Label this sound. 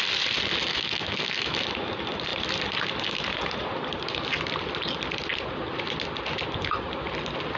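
plastic bag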